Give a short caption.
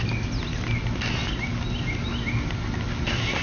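Small birds chirping: many short, high calls repeated in quick clusters, over a steady low background hum, with a few brief rustles.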